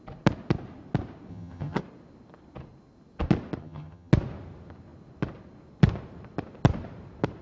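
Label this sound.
fireworks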